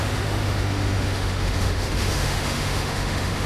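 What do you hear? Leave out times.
Kawasaki W650's air-cooled parallel-twin engine running steadily under way, with wind rushing over the bike-mounted camera's microphone.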